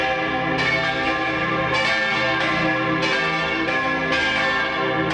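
Church bells in a tower pealing together, loud enough to cover one's ears: many ringing tones overlap as fresh strokes come about once a second, part of a long full peal.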